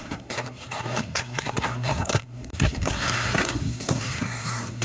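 Quick, irregular footsteps and knocks on hard ground, with the camera being jostled, over a low steady hum.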